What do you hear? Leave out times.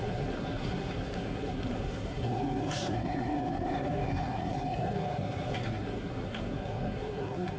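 Mercedes-Benz Citaro city bus under way: the engine runs with a whining tone that rises, holds and falls away several times as it moves through its gears.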